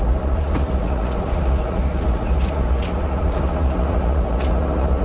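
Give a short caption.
1966 Volkswagen Beetle's air-cooled flat-four engine heard from inside the cabin while driving.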